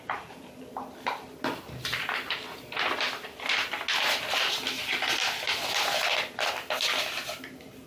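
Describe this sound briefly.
Sheets of white paper rustling and crinkling as they are rolled into cones by hand.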